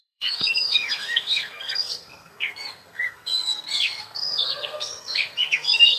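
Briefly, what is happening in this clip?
Many small birds chirping and twittering together in quick, short, high notes.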